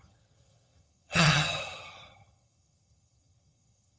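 A man lets out one heavy sigh about a second in, a breathy exhale that fades away over about a second.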